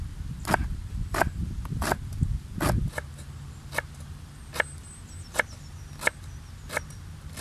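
Chef's knife chopping romaine lettuce on a wooden cutting board: a steady series of crisp knocks, about one and a half a second, as the blade cuts through the leaf and hits the board.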